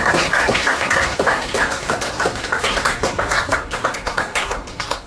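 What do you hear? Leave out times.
Audience applauding.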